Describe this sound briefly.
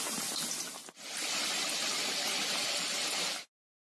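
Momos deep-frying in hot oil in a wok: a steady sizzle with many scattered pops and crackles.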